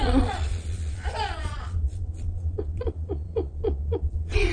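A woman laughing: two drawn-out cries that fall in pitch, then a quick run of about seven short 'heh' pulses, and another falling cry near the end, over a steady low rumble.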